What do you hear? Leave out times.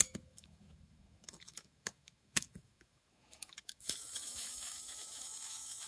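A battery-powered TrackMaster toy train engine, handled with scattered clicks.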